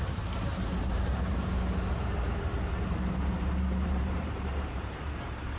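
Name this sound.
vehicle engines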